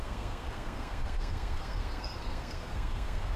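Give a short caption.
Outdoor wind rumble and rustle on the microphone, uneven and low.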